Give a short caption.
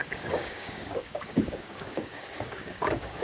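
Small boat at sea.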